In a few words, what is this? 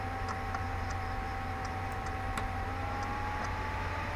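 electrical hum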